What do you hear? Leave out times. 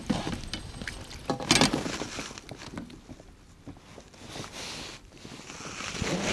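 Handling noises as a perch is landed in a landing net aboard an inflatable boat: scattered knocks and rustles with water splashing and dripping from the net.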